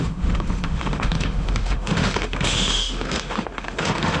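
Plastic bags crinkling and rustling as they are handled and rummaged in a storage bin.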